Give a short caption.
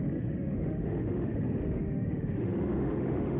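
Go-kart engine heard from a camera mounted on the kart, running loud throughout. Its pitch dips and rises as the kart works through the corners.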